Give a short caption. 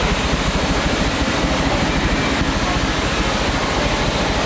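Amusement-park train pulling into a station.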